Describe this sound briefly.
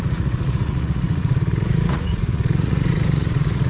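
Motorcycle engine idling while stopped in traffic.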